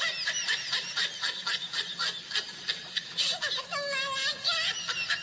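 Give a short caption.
Rapid, very high-pitched laughter that starts suddenly and runs in quick repeated giggles.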